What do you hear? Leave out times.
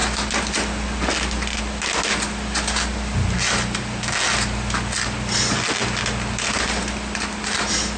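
Bare feet stepping back and shuffling on an exercise mat during alternating reverse lunges with arm swings.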